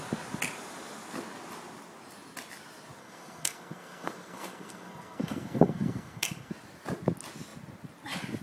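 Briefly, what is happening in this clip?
A person doing repeated burpees on foam floor mats: irregular taps and dull thuds as hands and feet land and push off.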